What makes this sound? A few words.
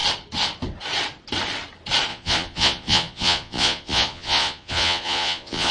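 screed scraping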